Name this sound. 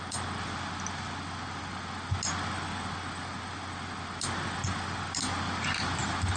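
computer keyboard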